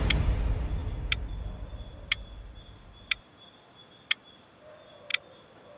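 A clock ticking slowly, one sharp tick a second, as the tail of a deep boom fades out over the first couple of seconds.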